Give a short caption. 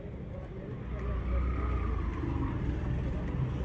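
Street traffic with a vehicle engine rumbling past.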